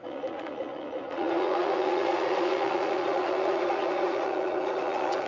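Wooden 1:16 Maus RC tank with a Heng Long 5.3 drive system running as it drives: a steady mechanical whir, quieter for about the first second and a half, then louder and even. A sharp click near the end.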